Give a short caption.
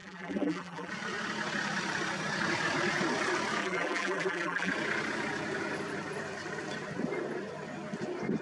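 A vehicle passing.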